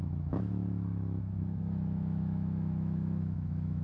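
Motorcycle engine running steadily as the bike slows, shifting down from fourth to third gear, with a brief sharp sound about half a second in.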